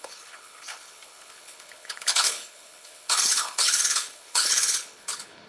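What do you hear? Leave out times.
Metal clinks and scrapes of a motorcycle's steel rear axle spindle and chain adjuster cam being worked into the wheel hub and swingarm by hand.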